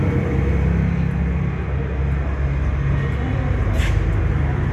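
Steady low mechanical hum, like an idling engine, with a short hiss about four seconds in.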